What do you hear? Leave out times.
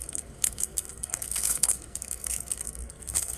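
Cellophane shrink wrap on a card deck box crinkling in irregular bursts as fingers work at it to open the wrapping.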